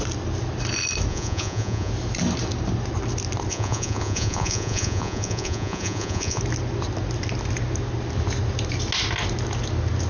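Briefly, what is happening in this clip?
Maltese dog biting and crunching hard homemade sweet potato cookies.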